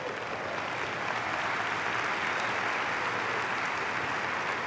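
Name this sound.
applause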